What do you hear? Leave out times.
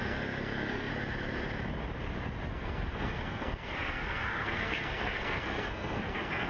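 Racing kart engine at speed as heard from the kart itself.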